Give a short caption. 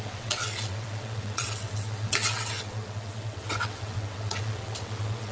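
A long metal spoon stirring and tossing spaghetti in a large stainless steel pot, with many sharp clinks and scrapes of metal on metal as it strikes the pot's sides. A steady low hum runs underneath.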